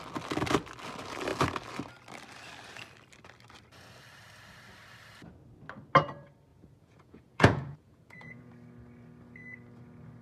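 Plastic instant-noodle packet crinkling, then tap water running into a bowl of noodles. Two loud thunks follow, then two short keypad beeps as a Hamilton Beach microwave oven starts and runs with a steady hum.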